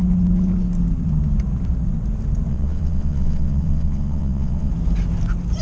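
Nissan 350Z's V6 engine and tyre rumble heard from inside the cabin while driving at a steady speed: a continuous low drone with a steady engine note.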